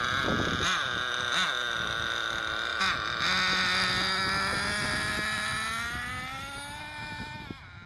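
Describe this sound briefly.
Thunder Tiger Tomahawk 1/10 on-road RC car's small two-stroke nitro engine running at a high-pitched whine, revving up and down as the car drives past.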